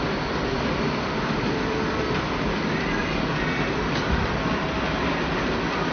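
Steady running noise of a model train on the layout's track, with a single sharp click about four seconds in.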